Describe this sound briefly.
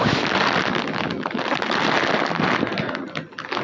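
Plastic bag crinkling and crackling irregularly as a plush toy is worked out of it.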